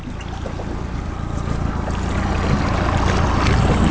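Wind buffeting the microphone over water rushing along the hull of a boat under way, growing steadily louder.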